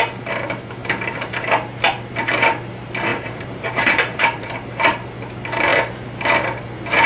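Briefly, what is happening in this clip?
Wrench turning a faucet mounting nut off its tailpiece.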